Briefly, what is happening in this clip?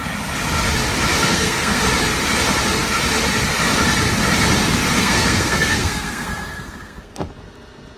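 Electric passenger train running into the platform.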